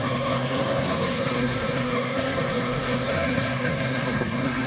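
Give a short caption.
Tractor engine running steadily under load, driving a forage harvester that chops corn for silage.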